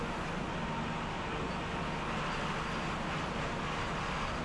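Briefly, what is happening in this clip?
CAT 740B articulated haul truck running steadily under way: a constant engine and drivetrain rumble, with a steady whine in it that swells and fades slightly.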